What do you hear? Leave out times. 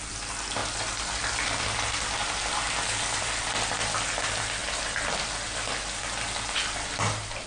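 Whole sea bream shallow-frying in hot sunflower oil in a frying pan: a steady sizzle of bubbling oil.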